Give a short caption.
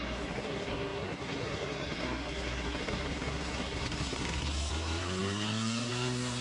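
Two-stroke petrol cut-off saw (a Stihl saw) cutting steel.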